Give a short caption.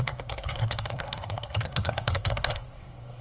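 Typing on a computer keyboard.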